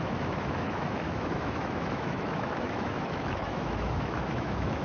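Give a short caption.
Steady hiss and splatter of water jets from an arched walk-through fountain.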